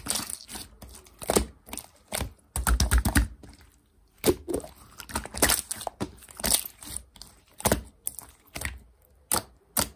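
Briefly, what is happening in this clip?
Blue glitter pearl slime being stretched, pressed and squished by hand, giving a dense, irregular run of sticky clicks and crackles with short pauses between handfuls.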